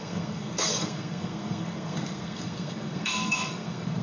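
Metal spoon and pan clinking on a gas stove: a few sharp knocks, the last two near the end ringing on with a clear metallic tone. A steady low hum runs underneath.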